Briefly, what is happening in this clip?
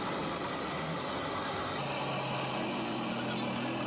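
Steady engine and traffic noise.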